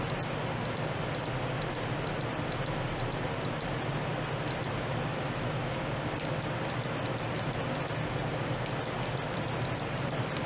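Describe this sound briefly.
A steady low hum with clusters of faint, quick clicks.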